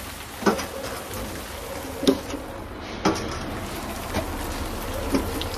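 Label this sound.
charcoal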